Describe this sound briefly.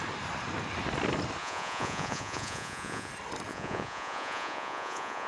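Jet engines of a Boeing 777 airliner on final approach, a steady rushing roar.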